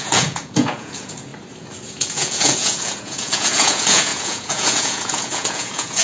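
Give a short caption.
A cardboard carton being cut open and unpacked: cardboard scraping and flaps rustling, plastic-wrapped bundles of matchboxes rustling as they are lifted out and knocking onto a wooden table as they are stacked.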